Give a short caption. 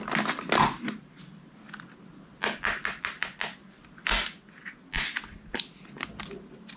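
Small plastic slime containers and packaging handled and opened close to the microphone: scattered clicks, crinkles and snaps, some in quick runs.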